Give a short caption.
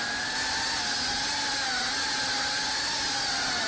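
FPV quadcopter's motors and propellers whining loudly over a rushing hiss, the pitch of the whine wavering up and down as the throttle changes.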